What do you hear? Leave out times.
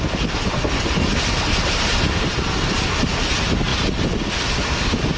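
Passenger train running at speed: a steady rumble and rush of wheels on the rails.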